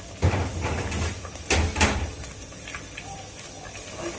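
Handling of a metal ladle at a pot of boiling bamboo-shoot curry broth. There are deep thuds about half a second in, then two sharp knocks of the ladle against the pot just before two seconds, and quiet handling and stirring after that.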